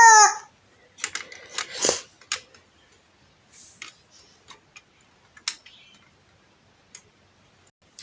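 Rubber chicken squeeze toy squawking: a loud, drawn-out nasal note that bends up and down and stops about half a second in. A few faint clicks and light knocks follow.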